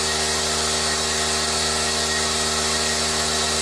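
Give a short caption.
Milking parlour machinery running: a steady, unchanging hum and hiss from the milking machine's vacuum system, with no breaks or changes.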